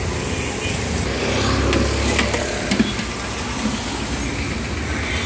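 Road traffic rumbling steadily, swelling as a vehicle passes about one and a half seconds in, with two sharp clicks shortly after.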